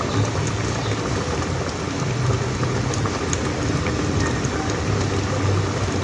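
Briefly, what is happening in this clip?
Catfish in coconut milk simmering in a lidded pan, bubbling steadily with small scattered pops, over a low steady hum.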